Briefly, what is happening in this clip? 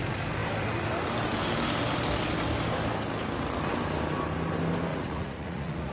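Street traffic noise with voices in the background.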